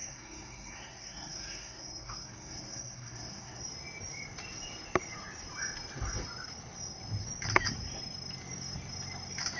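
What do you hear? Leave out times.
Steady, high-pitched chorus of rainforest insects, unbroken throughout. A few sharp clicks or snaps stand out over it.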